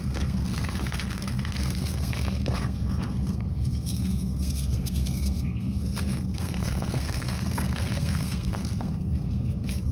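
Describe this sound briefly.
Hands squeezing and crumbling green-tinted gym chalk, powder and soft clumps: dry crunching and crackling with sharp little snaps, easing off briefly a few times between handfuls.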